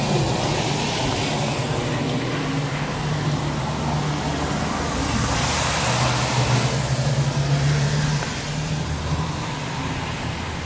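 Road traffic on a wet street: a steady engine hum, with tyres hissing over the wet road, the hiss swelling to its loudest about halfway through as a vehicle passes.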